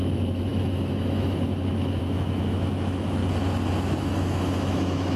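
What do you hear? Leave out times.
A John Deere tractor and its McHale Fusion round baler-wrapper running steadily while baling silage: a continuous low engine drone with a faint steady mechanical whine above it.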